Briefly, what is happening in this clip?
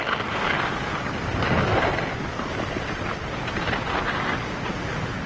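Skis hissing and scraping over packed snow on a downhill run, with wind rushing over a lavalier mic fitted with a furry wind muffler.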